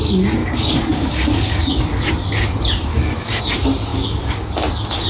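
Small birds chirping: short, high, falling chirps repeated every half second to a second, faint over a low rumble.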